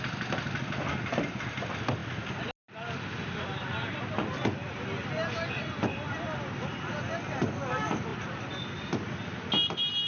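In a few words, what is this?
sledgehammer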